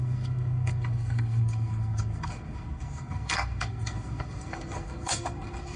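Hard plastic vintage Star Wars toy spaceship handled and turned over in the hands: rubbing and scattered light clicks of plastic parts, with one sharper click about five seconds in.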